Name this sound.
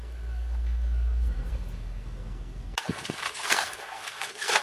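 water splashing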